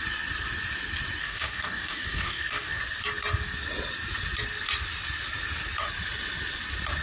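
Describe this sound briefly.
Chopped chicken breast frying in butter in a hot cast iron pan, with a steady sizzle.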